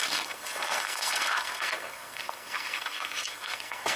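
Paper rustling and crinkling in uneven bursts as a plastic model kit's instruction booklet is handled, with a small sharp tap about three seconds in.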